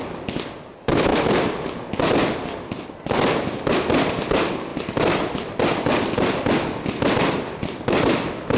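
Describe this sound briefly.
Aerial fireworks display.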